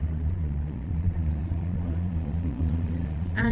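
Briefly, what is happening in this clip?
Steady low engine rumble of a pickup truck pulling a bass boat on its trailer up a boat ramp.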